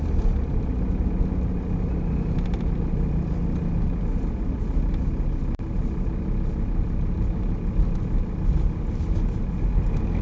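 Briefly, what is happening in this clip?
A car driving slowly, heard from inside its cabin: low engine hum and road noise that swell and ease several times as the car speeds up and slows, with a few light clicks and rattles.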